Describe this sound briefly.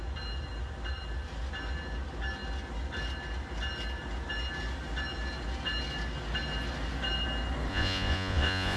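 GE Dash-9 diesel-electric locomotive running as it approaches and passes close by, its deep engine rumble and a steady faint whine growing gradually louder.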